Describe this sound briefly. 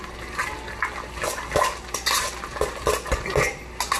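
Metal fork clinking and scraping against a stainless steel mixing bowl as it mashes and stirs avocado into chunky guacamole, in irregular clinks with a few louder knocks.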